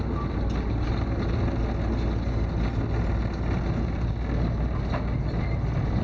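Diesel engines of a GE 44-ton switcher locomotive running steadily, heard from inside the cab as it moves: a loud, even, low drone.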